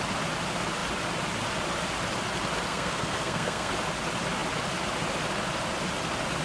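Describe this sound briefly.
Small garden cascade: water tumbling over a series of low rock ledges into a pool, making a steady, even splashing rush.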